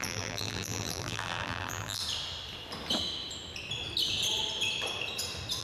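Basketball game in play on an indoor hardwood court: a ball bouncing on the floor and many short, high-pitched sneaker squeaks, echoing in the hall.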